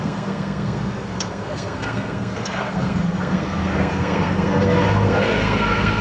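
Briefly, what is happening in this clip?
Pickup truck driving slowly, heard from its open cargo bed: steady engine hum and road noise.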